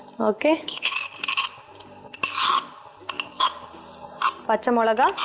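A metal spoon scraping and knocking against a stone mortar as crushed ginger and green chilli are tipped out into a saucepan of hot water: a string of short scrapes and clicks.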